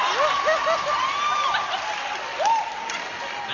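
An audience applauding and cheering, with many short whoops and shouts over the steady clapping.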